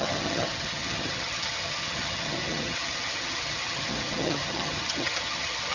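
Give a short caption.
Steady hiss and low hum of the ROV control room's audio feed.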